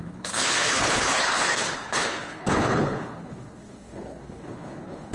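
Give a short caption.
Fireworks bursting overhead.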